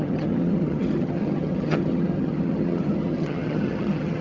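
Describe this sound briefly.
Liebherr 914 wheeled excavator's diesel engine running steadily, heard from inside the cab while the machine works, with a handful of sharp cracks and clicks scattered through.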